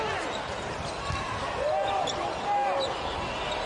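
Live basketball court sound in a near-empty arena: a basketball being dribbled on the hardwood floor, with a few short calls from players and benches echoing in the hall.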